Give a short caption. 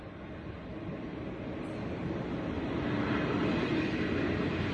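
Freight train led by electric locomotive E211, with R-class diesel locomotives coupled behind, passing close by on the track.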